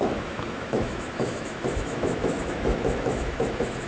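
Marker pen writing on a whiteboard: faint, short, irregular strokes as a word is written out.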